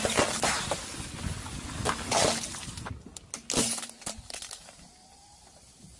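Disposable plastic lighters cracking and snapping under a car tyre as it rolls over them: a dense run of sharp cracks and crunches that thins out about four seconds in to a few faint crackles.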